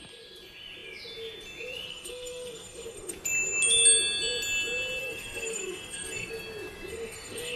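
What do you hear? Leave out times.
Soft chiming ambience of wind chimes tinkling over a gentle repeating low tone, with bird-like chirps.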